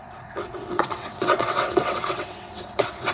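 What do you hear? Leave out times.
A hard lollipop being licked, sucked and handled: soft rubbing and scraping, broken by a few sharp clicks of the candy against teeth or its packaging.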